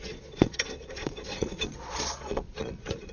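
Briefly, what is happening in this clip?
Irregular small metallic clicks and knocks as a rear brake caliper carrier is fitted over a new brake disc and its bolts are started by hand.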